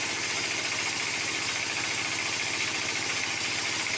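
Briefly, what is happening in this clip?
Band sawmill running steadily while its blade rips a long sonokeling (Indian rosewood) beam lengthwise: a continuous loud machine drone.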